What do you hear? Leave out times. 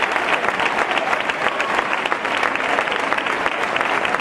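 Crowd applauding steadily and at length, a dense patter of many hands clapping.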